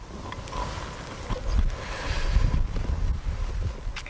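Wind buffeting the microphone in gusts, growing stronger after the first second, over rustling of clothing and a few light clicks as the hare is hooked onto a small hanging scale and lifted.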